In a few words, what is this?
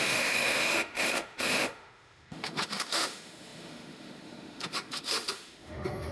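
impact driver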